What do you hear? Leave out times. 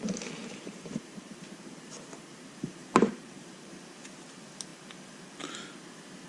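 Light scattered clicks and taps of tweezers and tiny metal shock parts being handled on a paper instruction booklet.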